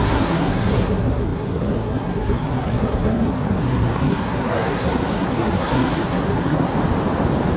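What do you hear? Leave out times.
Steady rush of water pouring over Niagara Falls, with wind buffeting the microphone.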